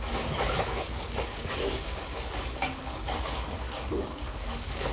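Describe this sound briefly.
Clear plastic packaging crinkling and rustling as it is handled, with scattered small crackles and taps over a steady low hum.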